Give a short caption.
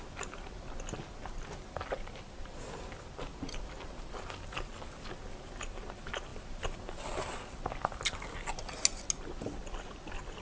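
Close-miked chewing of a full mouthful of spicy stir-fried pork belly and squid, with many small wet mouth clicks and crunches.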